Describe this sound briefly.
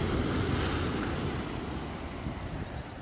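Sea surf washing against a rocky shore, with wind on the microphone.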